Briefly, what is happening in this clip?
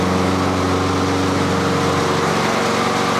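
Honda GCV160 single-cylinder engine on a push mower catching and running steadily, its engine speed set a little low.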